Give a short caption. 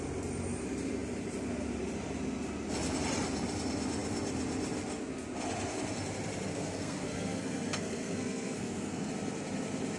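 Steady drone of running machinery.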